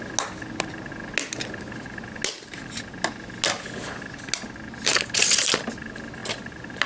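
Sharp plastic clicks and snaps from the HTC Incredible S's back cover and battery being handled as the phone is opened, irregularly spaced about a second apart. A short scraping rustle comes about five seconds in.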